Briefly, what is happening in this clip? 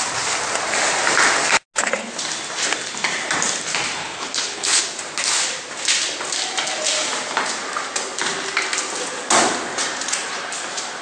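Scattered taps, knocks and light thuds of people moving about a room.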